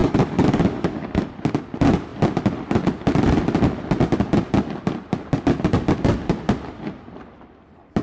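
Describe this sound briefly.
Aerial fireworks firing a rapid barrage.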